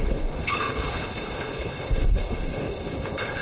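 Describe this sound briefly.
Metal utensil scraping and tapping in a skillet as an omelette is folded, over a faint sizzle from the hot pan, with a few low bumps.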